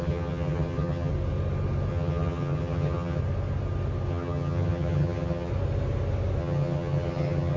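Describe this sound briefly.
The Cummins ISL inline-six diesel of a New Flyer D40LFR transit bus, heard from onboard, running under way with a steady low drone.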